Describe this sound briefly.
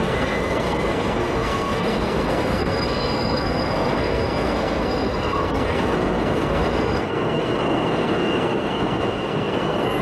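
New York City subway train running over an elevated steel viaduct: a loud, steady noise of wheels on rails and steel structure, with high-pitched wheel squeals that come and go.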